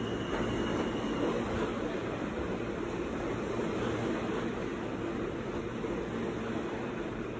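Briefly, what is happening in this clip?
New York City subway F train approaching through the tunnel and pulling into an underground station.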